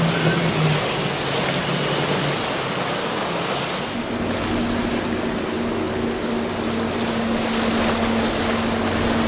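Outboard-powered center-console boats running at speed through choppy water: a steady engine drone over rushing and slapping water, with wind on the microphone. About four seconds in the engine note changes to a different, steadier hum as another boat with twin outboards takes over.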